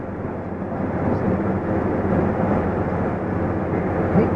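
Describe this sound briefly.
Steady engine and road noise heard from inside a vehicle cab driving at highway speed.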